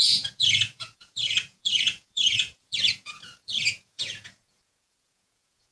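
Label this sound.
bird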